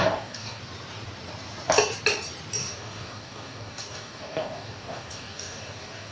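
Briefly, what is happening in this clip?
Scattered small, sharp clicks and clacks of a mini air pump's clip-on valve chuck and hose being handled and fitted to an inner tube's valve.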